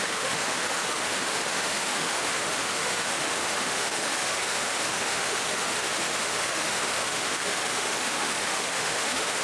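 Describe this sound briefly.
Water of a small forest stream and waterfall rushing over rocks, a steady even rush.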